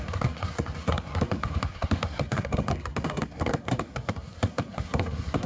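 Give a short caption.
Fireworks finale barrage: aerial shells launching and bursting in rapid, overlapping bangs.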